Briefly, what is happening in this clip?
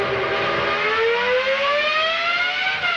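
Toyota Formula One V10 engine running on a test bench: it holds a steady high note.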